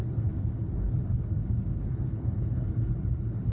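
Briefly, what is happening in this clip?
Steady low rumble of a car driving along a city street, tyre and engine noise heard from inside the moving car.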